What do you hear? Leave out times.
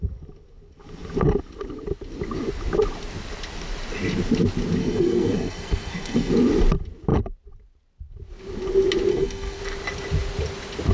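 Muffled water sloshing and bubbling heard through an underwater camera housing, with frequent irregular knocks and clicks as the housing moves in the water. The sound cuts out suddenly for a moment a few times.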